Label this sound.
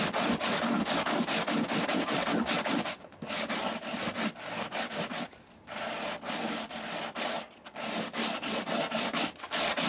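fret file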